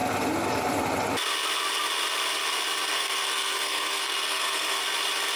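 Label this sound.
milling machine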